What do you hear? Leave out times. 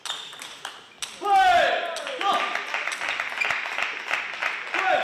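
Table tennis ball clicking off the rackets and the table in rallies, with stretches of loud voices echoing in the hall.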